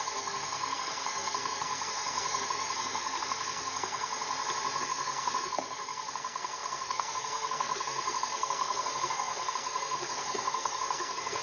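KitchenAid stand mixer running steadily with a constant whine, its dough hook kneading flour and water into a rough dough.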